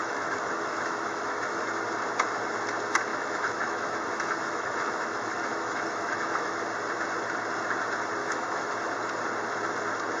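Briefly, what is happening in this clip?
Steady rain noise from a thunderstorm.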